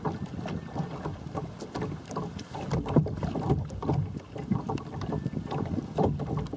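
Water slapping and splashing against a plastic kayak's bow as it moves across choppy water, with irregular knocks through the hull and wind buffeting the microphone.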